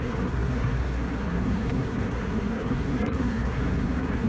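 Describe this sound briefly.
A honeybee swarm buzzing steadily: a dense, many-voiced hum of bees flying around the hive box and the holly bush.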